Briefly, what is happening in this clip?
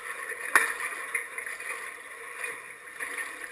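Pool water lapping and sloshing against a half-submerged camera at the waterline, with a steady wash and small ticks. There are a few sharp knocks.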